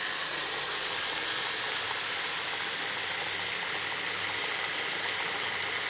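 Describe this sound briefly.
Electric mini food chopper: a few light clicks as the motor unit is pressed onto the bowl.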